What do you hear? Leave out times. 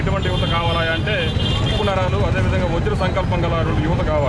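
A man speaking continuously, over a steady low rumble of road traffic.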